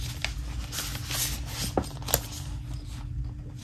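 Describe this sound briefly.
Paper and craft materials being handled by hand: scattered soft rustles, small taps and clicks throughout, over a steady low hum.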